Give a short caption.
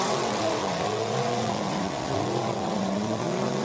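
Mud-bog pickup truck's engine revving hard as it churns through a deep mud pit, its pitch swinging up and down in repeated surges as the throttle is worked, over a loud rushing noise.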